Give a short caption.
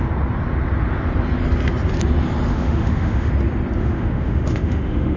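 Chevrolet Trailblazer SS's 408 stroker V8, built on an LQ9 iron block with a stage 3 camshaft and long-tube headers, idling steadily with a low rumble. A few light clicks sound over it.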